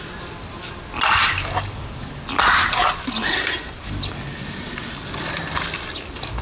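An axe chopping into a pig's head on a wooden stump, at its jaw: two sharp blows about a second and a half apart, with a few softer knocks and handling sounds after.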